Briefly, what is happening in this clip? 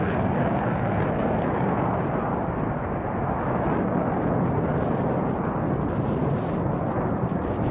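Jet engine noise from two Dassault Mirage 2000N fighters, each powered by a single SNECMA M53 turbofan, flying a display pass.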